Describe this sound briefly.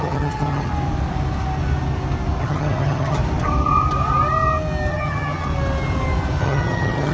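Fire engine's mechanical siren heard from inside the cab over steady engine and road rumble.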